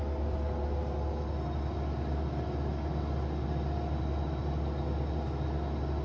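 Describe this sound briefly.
Bobcat 337 compact excavator's diesel engine running steadily, heard from the operator's seat, with a few steady tones over its low drone.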